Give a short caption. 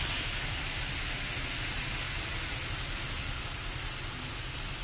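KATO N-gauge 500 series Shinkansen model train running along the track.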